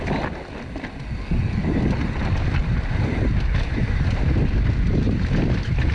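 Mountain bike riding down a dirt trail: wind buffeting the microphone over a steady rumble and clatter from the tyres and bike, louder from about a second in.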